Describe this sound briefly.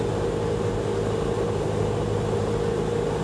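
Single-engine Cessna's piston engine and propeller droning steadily, heard from inside the cockpit during the approach to land.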